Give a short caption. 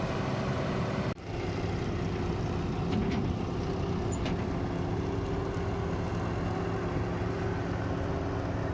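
Combine harvester working a wheat field: its engine and machinery run with a steady, loud drone.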